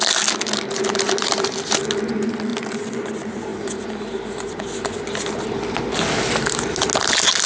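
Foil trading-card packs (2014 Topps Valor football) being torn open and crinkled: dense crackling at the start and again near the end. In between, quieter handling as the cards are flipped through.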